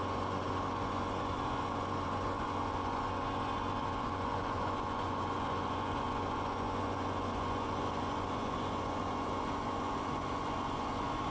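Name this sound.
milling machine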